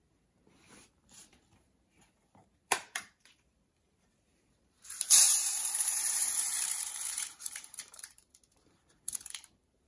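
Dry uncooked rice poured from a robot-vacuum dustbin into a paper bowl: a loud rushing hiss of falling grains lasting about three seconds, tailing off into scattered ticks. A few sharp plastic clicks come before and after the pour.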